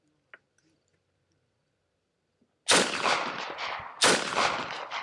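PM63 Rak open-bolt machine pistol in 9x18 Makarov firing two short full-auto bursts, the first about two and a half seconds in and the second about a second and a half later.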